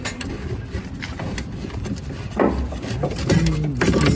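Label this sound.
impact wrench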